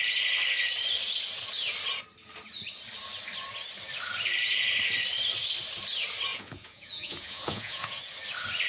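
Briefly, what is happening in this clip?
A recording of birds chirping and singing, played as a loop.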